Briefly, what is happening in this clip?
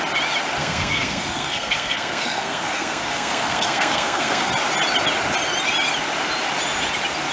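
Waves washing and lapping, with many gulls calling in short high cries throughout.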